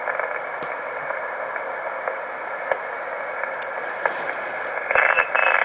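Band noise from an Icom HF transceiver's speaker while it is tuned across the 80 m band in LSB: a steady, narrow hiss with scattered faint static clicks. About five seconds in it grows louder as a garbled single-sideband signal comes in.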